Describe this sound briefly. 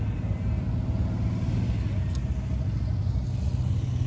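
Classic cars driving past one after another, their engines running.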